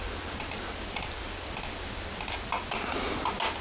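Computer mouse clicking: a string of short, irregular clicks, several in quick press-and-release pairs, as faces of a CAD model are picked one after another.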